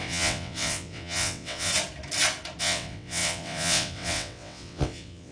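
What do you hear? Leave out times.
Screwdriver turning out the screws of a gas water heater's burner cover.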